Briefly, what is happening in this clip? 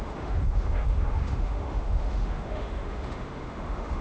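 Air Force One, a four-engine Boeing 707-based jet, taxiing, heard as a steady low rumble of its engines with no clear whine.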